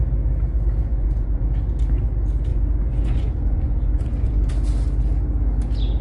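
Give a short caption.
Steady low outdoor rumble, with a few short, falling high bird chirps now and then.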